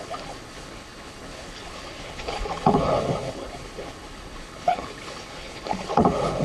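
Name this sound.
canoe paddle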